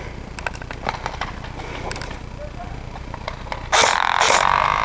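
Airsoft gun firing two loud, sharp shots about half a second apart, roughly four seconds in, with a noisy tail fading over about a second; before that only faint clicks of handling and movement.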